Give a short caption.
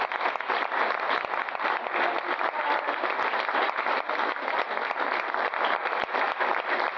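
Audience applauding: many hands clapping densely and steadily.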